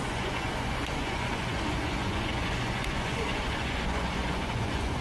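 Class 350 Desiro electric multiple unit moving away slowly along the track, a steady low rumble of wheels on rails. Two short sharp clicks come about a second and two and a half seconds in.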